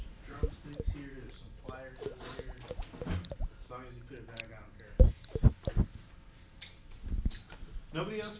Sound effects > Natural elements and explosions
Water Droplet (made by me)
Quick water droplet sound created by flicking/lightly tapping my cheek and somewhat whistling/breathing in at the same time. Captured on an SM58.
droplet, nature, water